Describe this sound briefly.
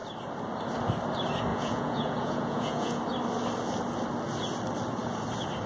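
Outdoor backyard ambience.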